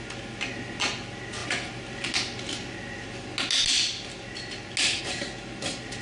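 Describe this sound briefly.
Thin wooden organizer pieces clicking and knocking against each other as they are slotted together by hand and touched down on a wooden tabletop: a scatter of light, irregular taps.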